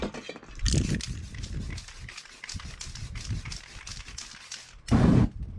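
Aerosol spray paint can hissing in short repeated bursts over a paper stencil. About five seconds in comes a louder, fuller whoosh as the paint fumes on the stencil catch fire.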